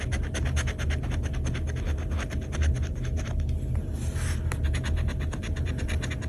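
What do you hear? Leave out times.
A metal scratcher tool scraping the latex coating off a paper scratch-off lottery ticket in rapid, continuous short strokes, with a couple of brief pauses. The coating is gummy and a little hard to scratch.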